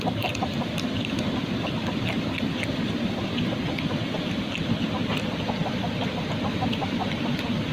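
An otter eating crab: sharp crunches of shell between its teeth and quick runs of short, squeaky chirps, over a steady low background noise.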